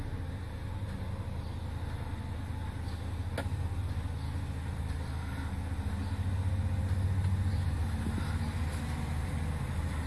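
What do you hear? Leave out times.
Steady low rumble of idling engines, heard from inside a truck cab.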